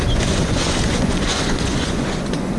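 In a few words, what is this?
wind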